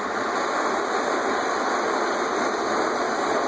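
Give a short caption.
Hand-held propane torch burning with a steady hiss as its flame heats an aluminum shovel blade for brazing.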